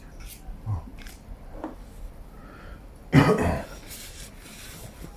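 One short, throaty cough from a person about three seconds in, with a few faint clicks before it.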